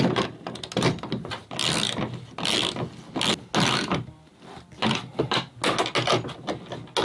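Socket ratchet wrench tightening nuts onto bolts, its pawl clicking in quick bursts with each swing of the handle, broken by short pauses, until the bolts are snug.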